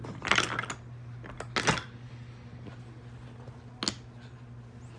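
Wooden toy blocks clacking against each other as a child rummages through a pile of them: a short clatter about half a second in, two sharp knocks just before two seconds, and one more knock about four seconds in as a block is set on the wooden stacking train.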